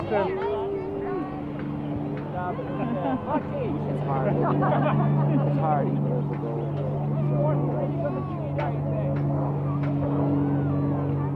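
Indistinct voices of children and adults calling and chattering, with no words made out, over a steady low engine-like hum that grows louder about three and a half seconds in.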